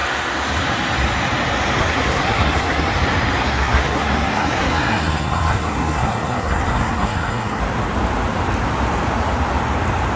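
Road traffic at a busy city intersection: a steady mix of car engines and tyre noise with a deep rumble underneath.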